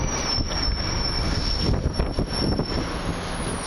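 A steady high-pitched squeal that starts just after the beginning and holds almost to the end, over a constant low rumble of outdoor noise.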